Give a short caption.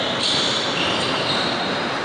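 Table tennis ball clicking off the table and bats as a serve and a short rally are played.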